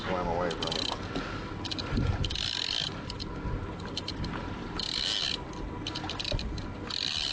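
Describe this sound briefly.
Fishing reel winding line in on a big fish under load, a run of mechanical clicking and grinding over a steady low rumble.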